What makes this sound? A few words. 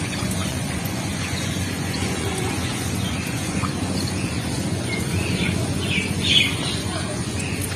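bird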